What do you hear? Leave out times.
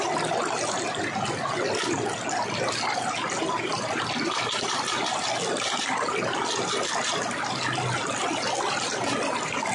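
Water sloshing, trickling and splashing as a gold pan is dipped and swirled in shallow river water.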